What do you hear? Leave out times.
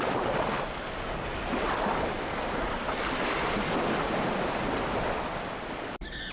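Added nature soundscape that changes at two hard cuts.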